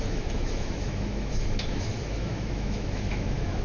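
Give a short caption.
Scania N320 city bus's diesel engine running steadily while the bus drives along, heard inside the cabin as a steady low drone, with occasional sharp clicks from inside the bus.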